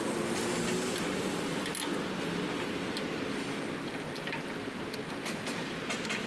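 Light, irregular metallic clicks and taps as the thermostat neck and its 10 mm bolts are fitted by hand on a 4.8 L Vortec V8's water pump, over a steady low background hum.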